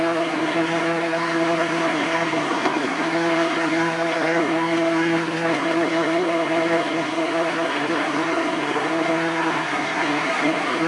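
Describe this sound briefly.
Stick blender running steadily in a large stainless steel pot of soap batter, mixing in freshly added clay at light trace: a continuous motor hum and whine over the churning.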